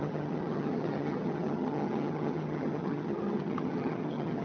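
Steady cabin noise inside a Boeing 737-300 airliner on its landing approach: the even rumble of its CFM56-3 turbofan engines and the airflow past the fuselage, heard from a window seat over the wing.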